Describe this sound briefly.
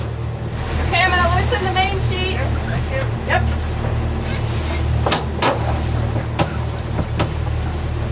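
Sail handling on a catamaran as the mainsail is lowered: lines squeak and click through the deck gear over wind and water noise.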